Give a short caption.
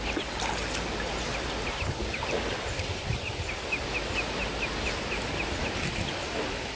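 Muscovy ducklings peeping softly in short, high notes over faint outdoor background.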